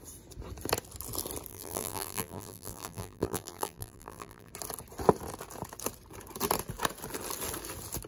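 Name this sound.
shrink wrap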